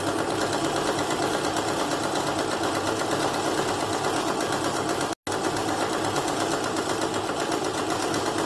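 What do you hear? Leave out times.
Antique Free treadle sewing machine running at high speed, freshly oiled so the oil works through the mechanism.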